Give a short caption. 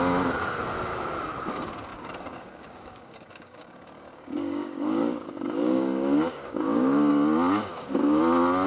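Enduro motorcycle engine under load, ridden hard on a dirt trail and held at high revs.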